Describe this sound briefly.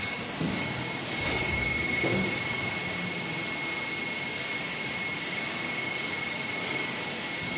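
Plastic injection molding machine running through a molding cycle with a 12-cavity spoon mold: a steady machine hum and hiss with a thin high whine throughout, broken by a few short clunks and clicks as the mold clamps and the machine works.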